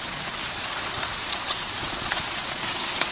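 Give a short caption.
Steady rain falling on a British Army MTP basha tarp and the wet ground: an even hiss dotted with many small drop ticks, and a few louder single drops.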